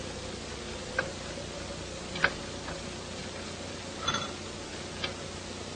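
A few sharp, irregularly spaced ticks and clicks, the loudest about two seconds in, over a faint steady hum and hiss.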